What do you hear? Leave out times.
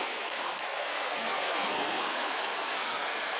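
Small sea waves washing onto a sandy, rocky shore.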